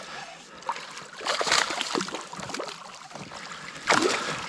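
Water splashing as a hooked smallmouth bass thrashes at the surface beside the boat. There are two louder bursts, about one and a half seconds in and again about four seconds in, the second as the fish is scooped into a landing net.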